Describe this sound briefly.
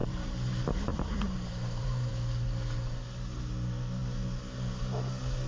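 Jet ski engine running at speed with a steady drone, with wind rumble on the microphone and frequent sharp knocks and slaps as the craft crosses the water.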